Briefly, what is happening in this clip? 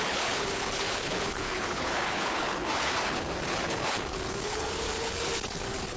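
Emax 250 FPV racing quadcopter's motors and propellers heard from the onboard camera: a buzzing whine over wind rush that rises and falls in pitch with throttle.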